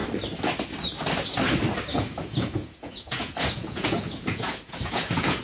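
Irregular knocks and rustles of cassava roots being thrown and landing against one another on a pile, with short bird chirps over them.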